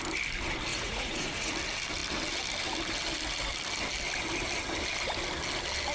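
Steady trickle of flowing water in a shallow current.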